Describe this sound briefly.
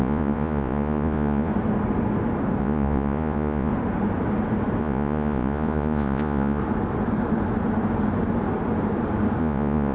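Car driving steadily through a road tunnel, heard from inside the cabin: constant tyre and engine noise with a steady low drone.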